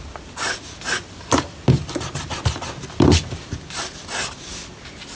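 Graphite pencil and eraser working on drawing paper: a series of short separate strokes, the loudest about three seconds in.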